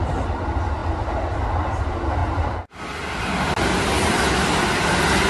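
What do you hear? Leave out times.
Running noise heard inside a Kintetsu two-car local electric train: a steady rumble of wheels on rail, in short clips spliced together.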